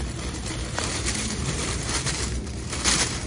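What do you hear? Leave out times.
Foil space blanket crinkling under a small puppy's paws as it walks and scrabbles on it.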